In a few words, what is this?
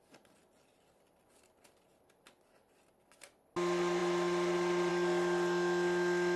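bench grinder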